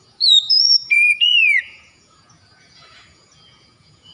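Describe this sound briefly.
Oriental magpie-robin singing.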